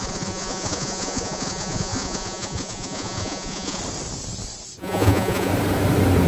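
A steady, even hiss; a little over four and a half seconds in it cuts off abruptly and a louder steady mechanical hum with a low tone takes over.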